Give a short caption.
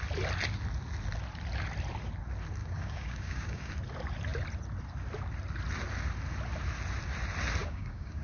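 Small waves lapping gently on a pebble shore.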